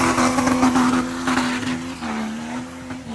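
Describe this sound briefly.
Off-road 4x4's engine running loud, its pitch rising and dipping with the throttle.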